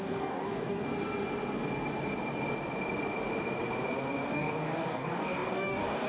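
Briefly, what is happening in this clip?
Metro train pulling out of the station: its traction motors whine, rising in pitch as it speeds up, over a steady rumble of wheels on rail.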